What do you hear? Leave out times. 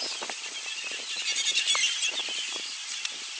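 Savanna bush ambience: birds chirping over a steady high hiss, with scattered faint crackles and snaps.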